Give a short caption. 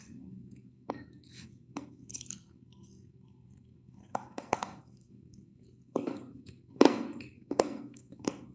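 Close-up chewing of white chalk.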